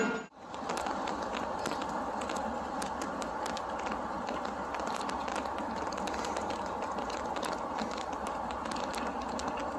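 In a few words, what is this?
outdoor ambience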